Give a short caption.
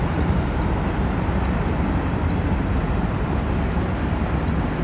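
Steady low rumble of a large freighter's engines carrying across the water as she passes. Faint high chirps repeat at an even pace over it.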